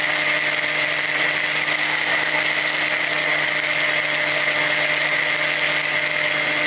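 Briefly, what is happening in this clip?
Electric motor and propeller of a Volantex Ranger EX FPV plane running at a steady cruise, an even whine that holds one pitch, heard from the plane's onboard camera with a rush of air noise.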